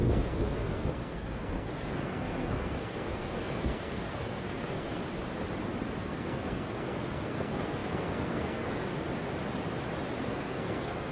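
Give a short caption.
Sea surf.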